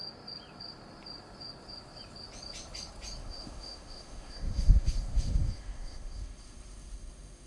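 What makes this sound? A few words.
cricket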